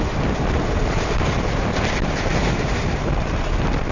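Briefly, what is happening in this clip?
Diesel-hauled express train running at speed, heard from on board: a loud, steady rumble of the train on the track with wind buffeting the microphone.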